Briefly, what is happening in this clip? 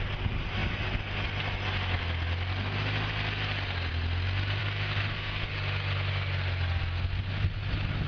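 Engine of a homemade hydraulic backhoe tractor running steadily.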